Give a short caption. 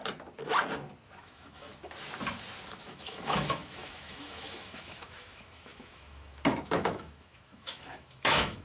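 Irregular scraping, rubbing and knocks as hands slide gear in and out of a Line-X–coated galvanized steel gun locker in a pickup bed, a dozen or so short bursts with quieter gaps between.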